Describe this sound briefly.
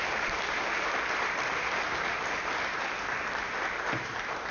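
Audience applauding.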